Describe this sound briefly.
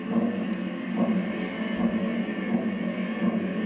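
Drag-racing motorcycle engines revving at the starting line.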